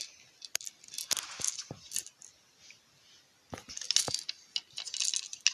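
Crinkly plastic wrapping being handled and pulled at on a small wooden toy candy car, with scattered sharp clicks and taps and short bursts of rustling.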